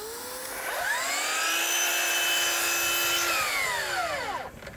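DeWalt brushless miter saw spinning up with a rising whine, running steadily as it makes a 45-degree miter cut through MDF baseboard, then winding down with a falling whine over the last couple of seconds.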